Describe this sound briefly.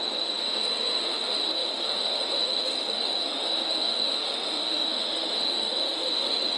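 Dog-chew extrusion production line running: a steady mechanical din of extruder motors and drives with a constant high-pitched whine over it.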